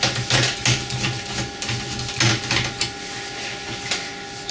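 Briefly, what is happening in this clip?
Screwdriver and fingers working on a cassette deck's casing to take out a screw: scattered small clicks and taps over a faint steady hum.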